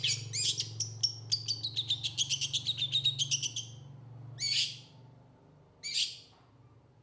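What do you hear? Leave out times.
Long-tailed shrike (cendet) singing loudly: rapid runs of sharp, chattering notes in repeated bursts with short pauses between them.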